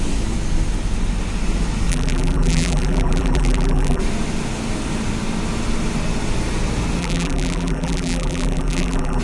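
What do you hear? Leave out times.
Medium-size intercity bus on the move: a steady low engine drone with road noise.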